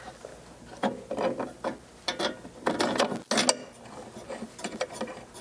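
Light, irregular clicks and rattles of metal hardware as a 1/4-20 button head bolt is started by hand into the tailgate table frame on a Jeep JL tailgate, the frame and loose bolts shifting against the gate.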